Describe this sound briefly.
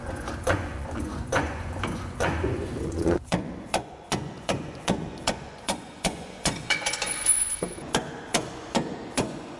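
Tool work on a car's K-member fasteners: a low steady hum with scattered knocks.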